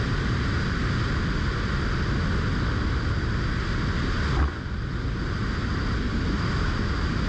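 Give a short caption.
Honda VFR800Fi's V4 engine running steadily at road speed under heavy wind rush on the microphone.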